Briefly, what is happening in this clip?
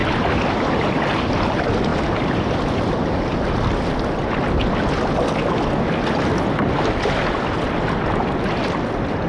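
Steady wind on the microphone and water rushing past a one-person outrigger canoe being paddled through ocean swell.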